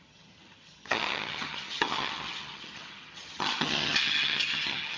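Tennis balls struck by racquets in a doubles rally: four sharp hits over about four seconds, the first about half a second in, each ringing on in the echoing indoor hall.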